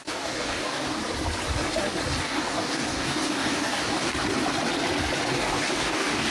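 Stream water running through a narrow rock gorge, a steady rushing that grows gradually louder.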